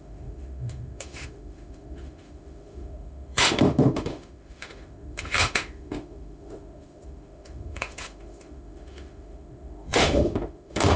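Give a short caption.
Plastic toy guns clicking as they are cocked and triggered.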